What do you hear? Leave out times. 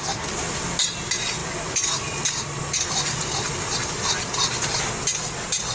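Long steel spatula scraping and knocking against a heavy karahi (wok) as a bubbling curry is stirred over a high flame.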